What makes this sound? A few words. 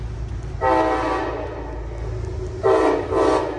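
train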